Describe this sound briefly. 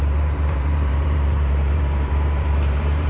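Komatsu D60P bulldozer's diesel engine running steadily, a deep even drone that holds the same level throughout.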